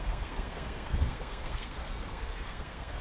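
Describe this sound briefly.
A shallow river running over a stony bed, a steady rushing hiss.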